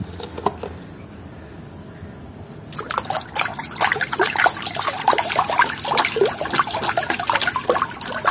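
Water sloshing and splashing as hands scrub muddy plastic toy animals in a basin, starting about two and a half seconds in and going on in quick, irregular splashes.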